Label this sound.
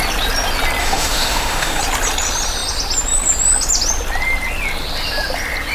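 birds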